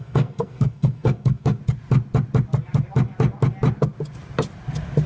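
Wooden pestle pounding garlic and red chilies in a wooden mortar: a quick, even run of dull knocks, about four a second.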